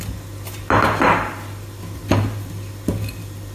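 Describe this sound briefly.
A baby monkey rummaging and clambering among household things.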